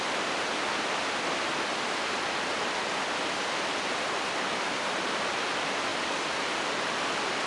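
Steady rush of fast-flowing water, starting abruptly just after the start and holding an even level throughout.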